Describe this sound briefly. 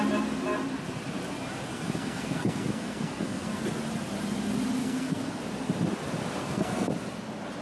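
Ambulances in convoy driving past in road traffic, sounding their horns in short toots several times.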